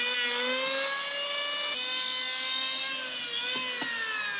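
A motor running fast with a strong whine, its pitch wavering, then, after a sudden break about one and a half seconds in, falling steadily.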